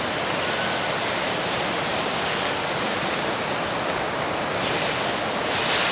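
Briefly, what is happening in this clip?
Outdoor ambience.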